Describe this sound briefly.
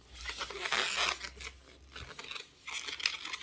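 Fingers rubbing and working the knotted end of an inflated latex twisting balloon (260 type), giving irregular rough rubbery rubbing bursts with a few small clicks.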